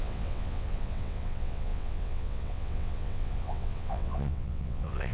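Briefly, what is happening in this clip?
Single-engine light aircraft's piston engine and propeller heard in the cabin, running steadily on final approach.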